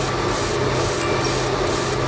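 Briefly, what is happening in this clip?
Fiber laser marking machine engraving a photo into stainless steel.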